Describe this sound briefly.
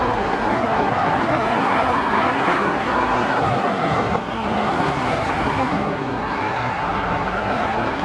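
Motorway traffic passing below: cars, a van and lorries making a steady rush of tyre and engine noise that swells and eases as vehicles come through.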